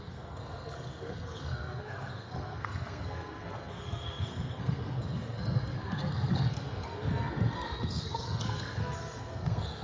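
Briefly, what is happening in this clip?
Busy gym during a basketball game: many voices of spectators and players talking and calling out over one another.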